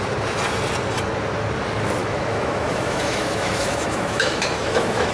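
Metal sheet pan being slid onto a commercial oven's wire rack, with a few sharp metallic clinks about four seconds in, over a steady background noise.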